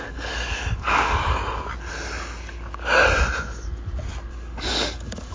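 A person's heavy breathing close to the microphone: breathy huffs and gasps about a second, three seconds and five seconds in, over a steady low rumble.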